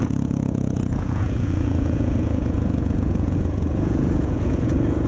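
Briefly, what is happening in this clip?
Yamaha enduro dirt bike engine running under way on a gravel track, heard from on the bike.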